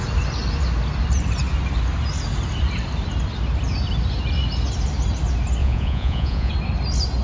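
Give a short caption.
Outdoor ambience: a steady low rumble with faint, scattered bird chirps.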